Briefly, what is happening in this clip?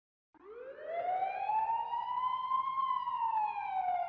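Ambulance siren sounding a slow wail.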